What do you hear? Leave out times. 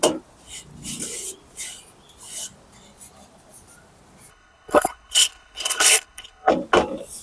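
Hand rubbing over and tapping on a walk-behind mower's 13-gauge steel deck: faint scuffing.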